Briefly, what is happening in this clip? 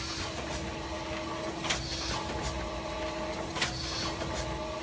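LX3122 trim-in-place thermoforming machine cycling on 0.2 mm PET trays at about 30 cycles a minute.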